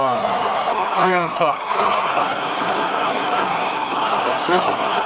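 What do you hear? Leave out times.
Steady hissing rush of a handheld gas torch flame playing on a metal rear-drive hub, heating rusted, seized Allen screws so they will break loose.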